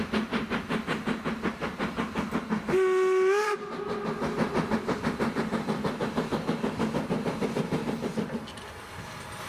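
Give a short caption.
Steam locomotive No 34 working a train.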